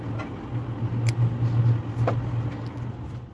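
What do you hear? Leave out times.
Workbench handling noise: scattered clicks and light taps as the knife and tools are handled, over a steady low hum.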